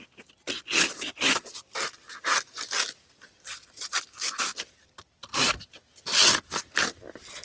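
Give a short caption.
Banana plant stalks and leaves being chopped and torn apart with a hand blade: repeated irregular crunching and tearing strokes in clusters, with leaf rustling.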